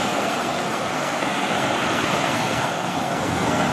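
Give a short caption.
Small waves breaking and washing up on a sandy beach.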